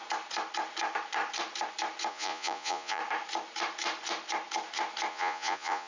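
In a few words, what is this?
knife chopping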